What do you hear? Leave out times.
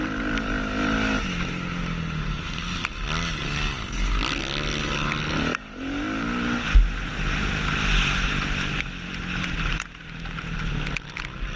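Motocross bike engine heard close up from the onboard camera, its revs climbing and dropping again and again as the rider accelerates down the straights and backs off for turns.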